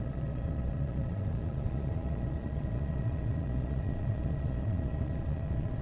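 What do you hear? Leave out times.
Helicopter in flight, heard from inside the cabin: a steady low drone with a constant whine of several high tones above it.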